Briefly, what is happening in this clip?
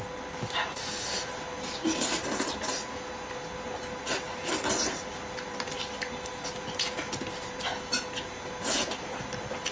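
Close-up eating sounds: wet smacking, sucking and chewing as meat is gnawed off a sheep's head, with many short sharp clicks scattered throughout.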